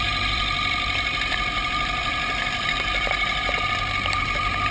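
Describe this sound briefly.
Portable air-powered tote mixer running in a water-filled tote, its disc impeller churning the water: a steady mechanical hum with several held tones over a rushing, gurgling wash.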